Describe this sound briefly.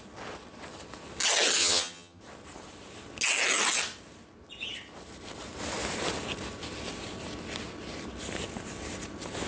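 Scissors cutting fabric into long strips: a few scattered snips first.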